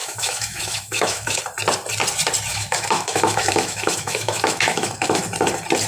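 Dhokla batter being beaten by hand in a steel bowl just after Eno fruit salt and water have gone in: a quick, irregular run of wet slaps and squelches, with light knocks against the bowl.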